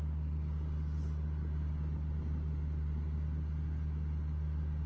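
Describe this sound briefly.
Sumitomo S430 high-reach demolition excavator's Mitsubishi diesel engine running steadily, a deep even drone, while the hydraulics raise the long demolition boom.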